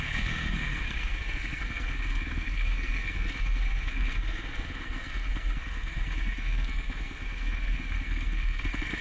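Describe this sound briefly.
Off-road vehicle engine running steadily under way.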